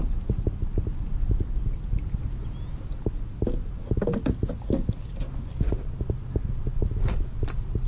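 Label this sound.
kayak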